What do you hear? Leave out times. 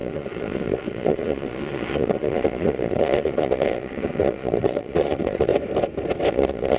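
Distant fireworks: a continuous rumbling din with dense crackling pops, steady throughout.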